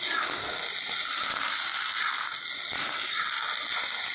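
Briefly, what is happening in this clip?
Cauliflower florets frying in hot oil in a steel karahi: a steady sizzle with many small pops. A metal spatula scrapes and turns them in the pan now and then.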